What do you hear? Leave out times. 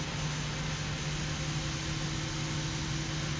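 1996 Eurotech 730-SLE CNC lathe powered up and running, a steady mechanical hum with one constant low tone and no cutting or tool changes heard.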